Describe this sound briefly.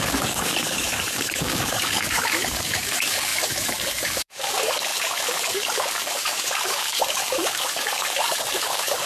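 Steady trickling and splashing of water, a small fountain jet falling into a pond.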